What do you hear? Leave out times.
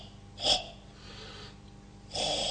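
Forceful ibuki breathing of the Kyokushin Sanchin kata.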